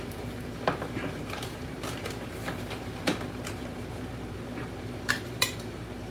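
Aluminium foil rustling and a metal utensil scraping and clinking against a foil-lined baking pan as food is served from it, with a few sharper clinks about a half, three and five seconds in, over a low steady hum.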